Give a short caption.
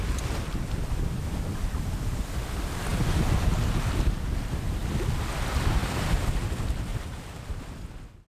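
Wind buffeting the microphone over the rushing of the sea around a sailboat under way.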